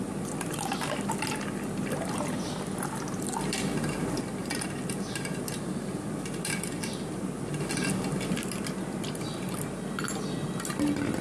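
Water pouring from a jug into a bowl of rose syrup and ice cubes, then a metal spoon and ladle stirring the drink, with ice and metal clinking against the bowl now and then.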